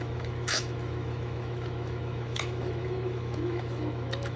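Mouth sounds of eating a pickle coated in corn starch: one short crunch under a second in, then a sharp click about two and a half seconds in and a few faint clicks while chewing, over a steady low hum.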